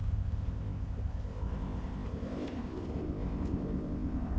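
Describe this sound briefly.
Side-by-side UTV engine revving under load as it pulls out of a mud hole, its pitch rising and falling with the throttle.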